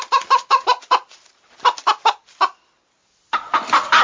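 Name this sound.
chicken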